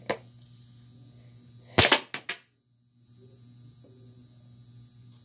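Scissors cutting through the plastic tip of a white glue bottle: a faint click, then a quick run of three or four sharp snaps about one and a half seconds in.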